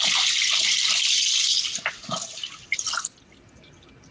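Tap water running over the detached head of a LumiSpa facial cleansing brush as it is rinsed; the flow stops about two seconds in, followed by a few drips and splashes.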